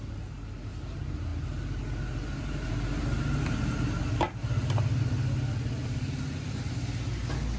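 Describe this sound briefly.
A metal ladle working through meat in a large steel tray.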